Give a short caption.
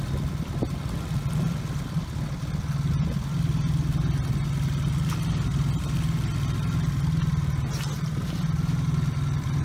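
A small motorboat's engine running steadily at an unchanging pitch, with a few faint clicks.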